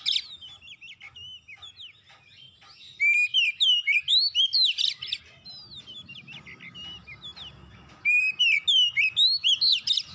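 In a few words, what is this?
magpie-robin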